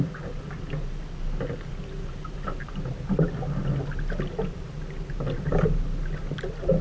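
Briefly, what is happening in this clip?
Small waves lapping against the hull of an aluminum fishing boat, with scattered knocks and clicks in the boat.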